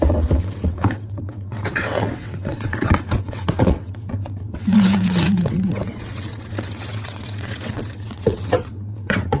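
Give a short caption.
Plastic bag crinkling and cardboard packaging rustling as a boxed modem is unpacked, with irregular rustles and sharp clicks and knocks from the box flaps and tray.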